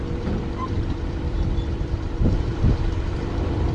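An engine running at a steady idle: a constant hum over a low rumble.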